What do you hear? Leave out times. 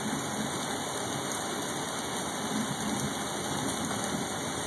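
Steady hiss of rain with distant thunder rumbling in long, low swells.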